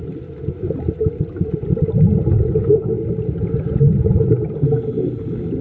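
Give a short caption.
Muffled underwater noise picked up by a camera in a waterproof housing: a dense, uneven rumble of moving water with faint crackling, swelling and easing at times.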